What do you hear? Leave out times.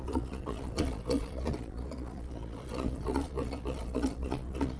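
Wire whisk beating cornmeal batter in a glass mixing bowl: rapid, rhythmic clinking of the wires against the glass.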